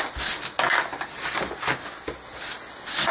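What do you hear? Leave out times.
Baby wipe rubbing over a stencil mask to wipe the texture paste off it: a run of irregular short wiping strokes and rustles.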